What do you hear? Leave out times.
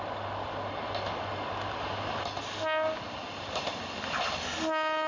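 Kanto Railway KiHa 2100-series diesel railcar sounding its warning horn for an ungated level crossing: a short blast.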